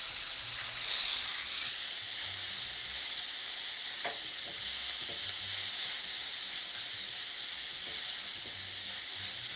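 Sliced mushrooms sizzling steadily as they sauté in a skillet, stirred with a silicone spatula, with a few light ticks of the spatula against the pan around the middle.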